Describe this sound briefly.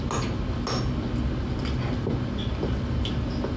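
Metal spoons and forks clinking against ceramic bowls during a meal: a few sharp, separate clinks.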